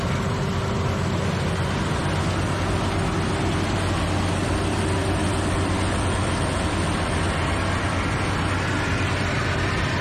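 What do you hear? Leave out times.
Rice combine harvester running steadily as it cuts and threshes ripe paddy.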